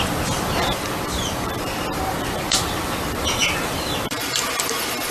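A few faint, short, falling bird chirps over low background hiss, with one sharp click about two and a half seconds in and a couple of lighter clicks near the end as a small plastic magnifier lens is handled.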